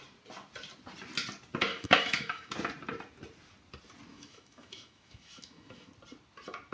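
A spatula scraping and knocking against a stainless-steel mixing bowl as an apple mixture is tipped out into a glass baking dish, with a burst of clattering knocks about two seconds in and softer scraping ticks after.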